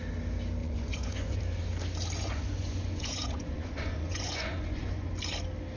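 Hand-milking a Scottish Highland cow: streams of milk squirting from the teats into a stainless steel pot already partly full of milk, in short hissing spurts roughly once a second, over a steady low hum.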